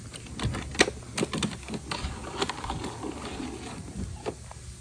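Light plastic clicks and clatter of a toy car and plastic playset parts being handled and moved, with irregular taps, the sharpest about a second in.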